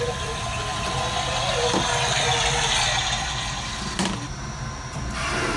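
A steady low rumble of background noise in a small toilet stall, with a short clack about two seconds in as the flap of a wall-mounted sanitary bin is opened by hand. A second knock follows about four seconds in.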